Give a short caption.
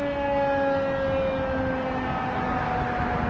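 Federal Signal 2001-SRN rotating electromechanical siren sounding its steady alert tone.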